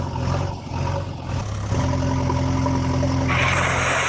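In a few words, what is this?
engine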